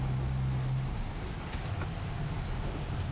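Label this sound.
boat engine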